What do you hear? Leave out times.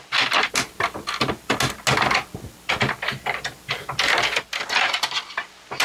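Hard plastic parts of a toy pinball game being handled and pressed into place.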